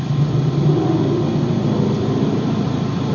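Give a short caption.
Ford Mustang 5.0 V8 engine revving during donuts, heard muffled from inside a nearby car.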